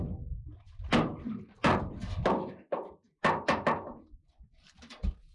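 A run of sharp thumps and knocks, about six of them, the loudest right at the start, as a just-landed flathead is swung aboard on the line and knocks against the aluminium boat.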